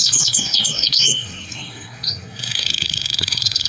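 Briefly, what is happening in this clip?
Domestic canary singing.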